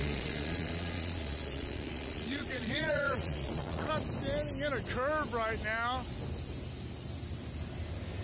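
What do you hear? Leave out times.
Union Pacific freight train passing close by.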